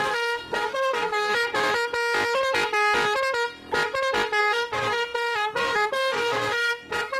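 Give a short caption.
Three-trumpet telolet air horn playing a rapid tune of short, loud honking notes.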